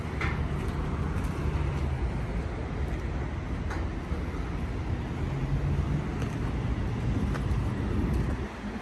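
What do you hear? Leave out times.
Steady outdoor rumble of road traffic and construction-site machinery, with wind buffeting the phone's microphone.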